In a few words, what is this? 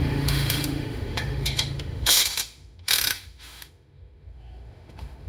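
impact driver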